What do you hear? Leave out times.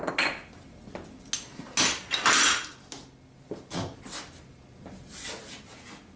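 Metal clanks and knocks as a pipe clamp is loosened and taken off a steel table-saw fence guide rail.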